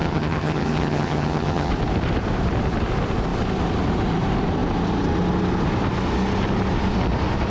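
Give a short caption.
Onboard sound of a Sodi rental kart at racing speed: the engine running hard under load, largely buried in steady wind noise buffeting the microphone.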